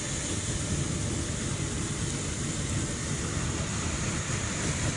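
Steady hissing roar of a propane torch flame, with powdered dry fuel blown by compressed air burning in it.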